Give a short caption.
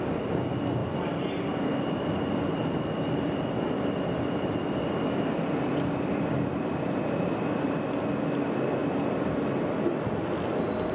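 Inside an R160A subway car running into a station: steady rumble of steel wheels on rail.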